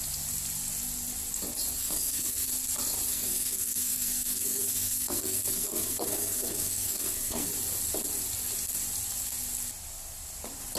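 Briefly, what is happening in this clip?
Minced garlic sizzling in hot oil in an aluminium wok, with a spatula clicking and scraping against the pan as it is stirred.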